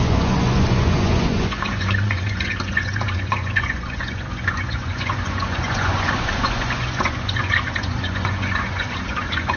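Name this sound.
cat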